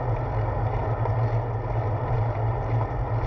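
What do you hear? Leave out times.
Steady low wind rumble and road vibration picked up by a handlebar-mounted GoPro Hero 4 on a moving bicycle, with a few sharp knocks from bumps in the road.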